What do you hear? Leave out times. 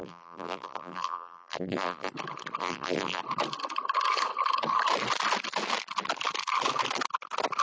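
Hail falling, heard through an outdoor security camera's microphone: a dense, uneven clatter of small hailstones striking hard surfaces.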